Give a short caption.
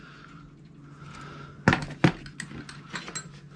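Clicks, clinks and knocks of tools and sheet-metal furnace parts being handled as the gas valve and its wiring are taken off a Coleman gas furnace.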